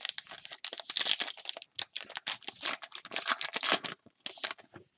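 Plastic trading-card pack wrapper being torn open and crinkled as the cards are pulled out: dense crackling for about four seconds, then a few lighter crackles.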